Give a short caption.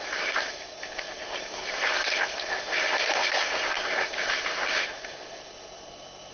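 Wild boar rooting and slurping in wet swamp mud.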